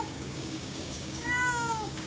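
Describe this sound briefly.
Long-haired tabby cat meowing over and over.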